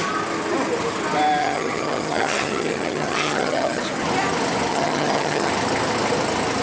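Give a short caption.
Street crowd chatter.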